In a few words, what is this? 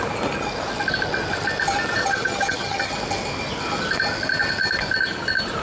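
goat bells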